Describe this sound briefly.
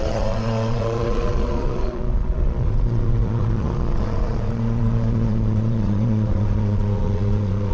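Hyundai HB20's 1.0 three-cylinder engine and aftermarket exhaust diffuser, heard from inside the cabin, accelerating hard.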